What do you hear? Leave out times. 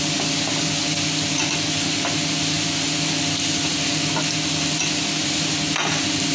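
Butter melting and sizzling in a stainless steel frying pan as a silicone spatula stirs and scrapes it.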